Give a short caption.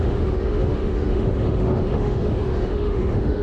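Yamaha Tenere 700's parallel-twin engine running at a steady speed under way.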